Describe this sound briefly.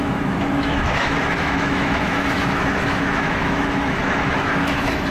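Class 465 Networker electric multiple unit running at a steady pace, heard from inside the carriage: continuous wheel and track rumble under a steady low hum.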